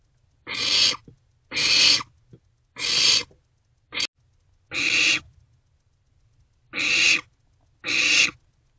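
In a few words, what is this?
barn owl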